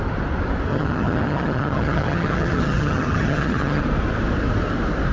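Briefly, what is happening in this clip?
Steady road traffic noise from cars on a town high street, a low rumble that holds level throughout.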